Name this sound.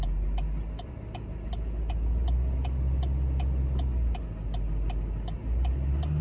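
turn signal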